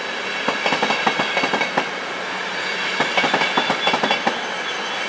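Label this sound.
passenger train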